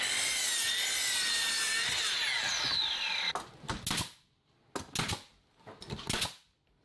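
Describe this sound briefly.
Angled nail gun firing again and again, driving nails through pine wall boards: dozens of sharp separate shots, some in quick pairs and runs.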